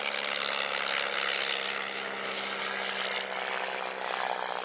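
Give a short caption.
Single-engine piston biplane flying a low pass, its engine and propeller drone loud and steady.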